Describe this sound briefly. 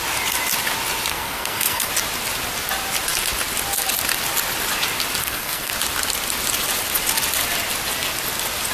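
Guinea pig chewing crisp lettuce.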